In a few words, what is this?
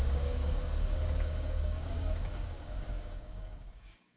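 car engine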